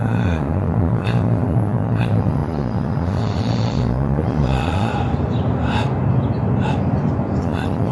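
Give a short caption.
Forceful Sanchin kata breathing: several sharp, hissing breaths over a steady low hum of street traffic.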